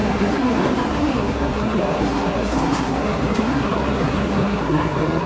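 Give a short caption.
Cabin sound of a 2000 Orion V city bus on the move: its Detroit Diesel Series 50G natural-gas engine and Allison B400R automatic transmission running with a steady rumble, with whining tones that slowly rise in pitch as it gathers speed. A few short clicks from the body come and go.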